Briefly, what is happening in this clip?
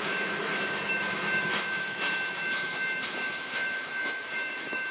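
Boxcars of a freight train rolling past, wheels clicking over the rail joints under a steady rumble, with a thin high whine held throughout.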